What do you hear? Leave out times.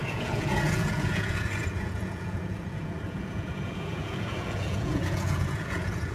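A column of 2S1 Gvozdika tracked self-propelled howitzers driving past one after another.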